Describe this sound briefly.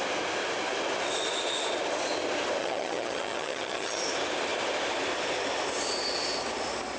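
A freight train hauled by ČD Cargo class 753 diesel-electric locomotives passes on an uphill grade, engines working under load.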